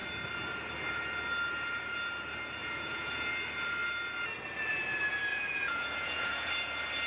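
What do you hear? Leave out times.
Harrier jump jet's Rolls-Royce Pegasus turbofan running at low power on deck: a steady high whine with several held tones over a rushing noise.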